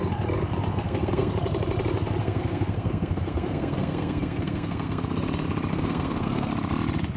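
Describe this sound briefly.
Trail motorcycle engine running under way, its revs rising and falling repeatedly as the bike is ridden off-road.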